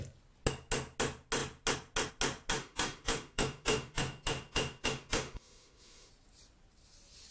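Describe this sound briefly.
Small hammer tapping a metal pin into the hole of a steel ferrule on a scythe's wooden handle.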